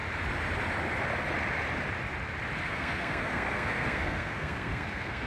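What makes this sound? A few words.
waves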